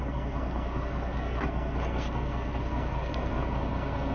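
An engine idling steadily, a low even hum, with one short click about one and a half seconds in.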